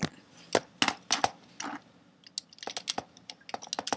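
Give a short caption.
Plastic Lego Technic parts clicking and clattering as they are handled and worked.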